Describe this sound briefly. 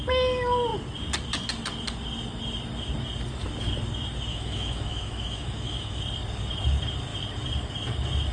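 Cricket chirping steadily, a high pulsing trill.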